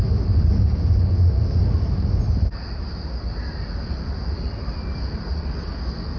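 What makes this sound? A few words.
cricket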